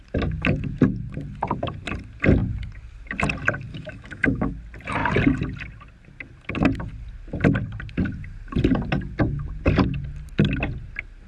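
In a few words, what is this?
wind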